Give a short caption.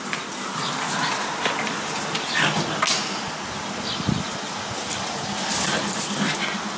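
Two Cavalier King Charles spaniels, one a young puppy, play-fighting on a tiled floor: soft dog vocal noises with scattered clicks and scuffles.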